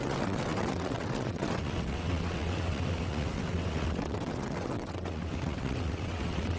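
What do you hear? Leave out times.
Steady drone of an aircraft's engine with wind rushing over the microphone, heard from aboard.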